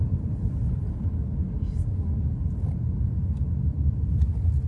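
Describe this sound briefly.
Steady low rumble of a moving car, engine and road noise, heard from inside the cabin, with a few faint clicks.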